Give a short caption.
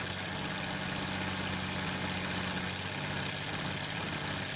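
Chrysler industrial 218 flathead six in a Worthington tractor running steadily on all six cylinders.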